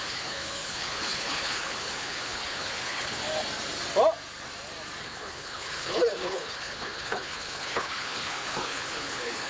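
Steady hiss of steam from No. 673 'Maude', a North British Railway 0-6-0 steam locomotive, moving slowly tender-first past at close range. Short squeals come about three and a half and about five and a half seconds in, with a few sharp clicks after.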